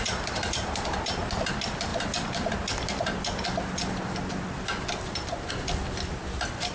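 Rapid, irregular metallic clicking from the hand-pumped 8-ton hydraulic bottle jack of a tractor-mounted engine hoist and its lifting chain as the boom is jacked up, several clicks a second, growing sparser in the second half.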